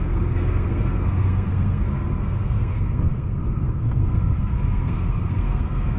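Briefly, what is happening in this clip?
DAF truck's diesel engine running as the lorry rolls slowly forward, heard from inside the cab as a steady low rumble.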